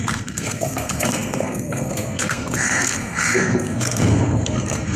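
Caged zebra finches calling in a rapid run of short chirps, mixed with small clicks.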